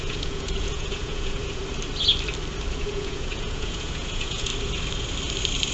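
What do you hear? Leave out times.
Small birds pecking seed off a feeder tray, a patter of light taps.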